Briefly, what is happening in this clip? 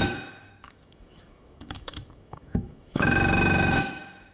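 Pneumatic rivet gun with a spring-loaded back-riveting set, hammering rivets against a metal back-riveting plate to drive their shop heads directly.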